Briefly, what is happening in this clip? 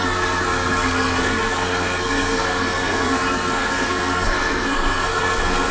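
Steady electrical hum made of several held tones.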